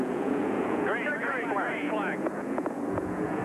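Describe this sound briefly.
A field of NASCAR Winston Cup stock cars with V8 engines at full throttle on a restart, many engines running together, their pitch rising and falling as the cars go by.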